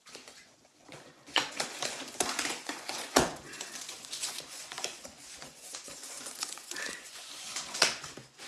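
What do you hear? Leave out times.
A cardboard shipping box being opened by hand: the taped top seam is worked open and the flaps are pulled apart, with cardboard scraping and rustling and a string of sharp clicks.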